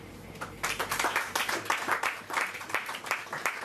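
Small audience applauding, the claps starting about a second in.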